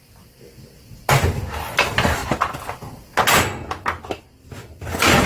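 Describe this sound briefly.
Disposable aluminium foil roasting pan and metal oven rack being handled with oven mitts.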